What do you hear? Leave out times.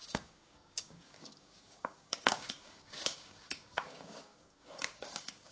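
A metal spatula scraping and knocking against the side of a round metal deep-dish pizza pan as a stuck, baked crust is pried loose, heard as irregular sharp clicks and taps.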